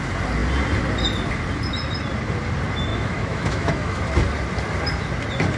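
Street traffic noise: vehicle engines running, with a low rumble, and a single thump about four seconds in.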